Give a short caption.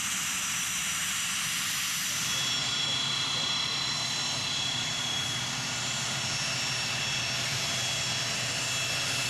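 Turbofan engines of taxiing business jets, running steadily.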